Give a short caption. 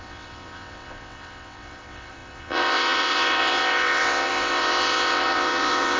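Diesel locomotive air horn on the approaching train's lead unit.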